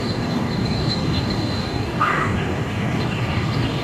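A wild turkey gobbler gobbles once, a short rattling call about two seconds in, with songbirds singing high and thin around it.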